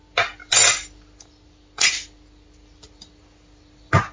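Four short knocks and clicks as a metal spoon and a plastic tub of baking powder are handled and set down on a kitchen counter beside a glass mixing bowl.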